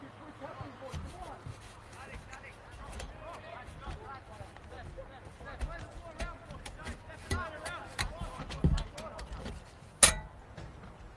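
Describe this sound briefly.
Players' voices calling out across an open football pitch, with several sharp thuds of a football being kicked.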